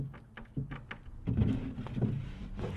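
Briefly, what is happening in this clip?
Irregular taps and knocks from fitting out a flat-pack IKEA Brimnes wardrobe: shelf pegs pushed into the side panels and a shelf handled against the carcass.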